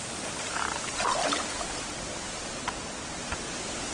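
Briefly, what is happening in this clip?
River water lapping and rushing against a boat, with a few short splashes.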